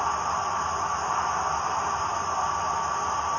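Steady hiss with a faint hum underneath: the background noise of the film's soundtrack, with no other sound standing out.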